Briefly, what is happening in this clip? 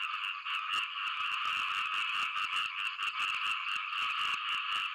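Khiat i-mo frogs (เขียดอีโม่) giving mating calls after rain: a loud, continuous, rapidly pulsing chorus in two high pitch bands.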